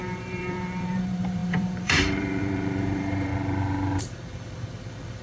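Small stepper motor driving the drawbridge model, with a faint steady whine of several tones. About one and a half seconds in, a sharp loud click sounds. A different steady whine follows for about two seconds and ends with a second click, after which it goes quiet.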